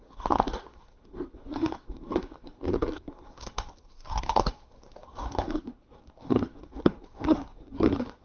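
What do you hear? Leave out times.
A person biting and chewing chunks of powdery humidifier frost ice, picked up close by a clip-on microphone: a dense, irregular run of crisp crunches.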